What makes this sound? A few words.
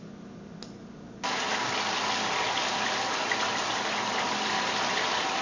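water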